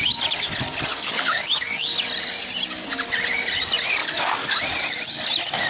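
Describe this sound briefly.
Electric motors of several radio-controlled off-road cars whining, high pitches sliding up and down again and again as the cars accelerate and brake around a dirt track, with overlapping whines from more than one car.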